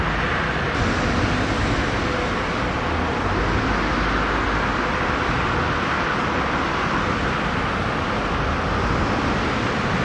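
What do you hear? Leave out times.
Outdoor traffic and machinery noise with a faint steady hum.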